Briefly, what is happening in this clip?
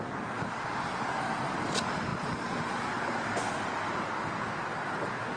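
A 100-foot section of a large building's wall collapsing.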